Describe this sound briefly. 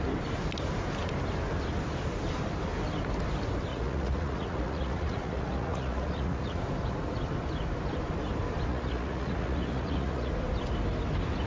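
Steady outdoor background noise by railway tracks.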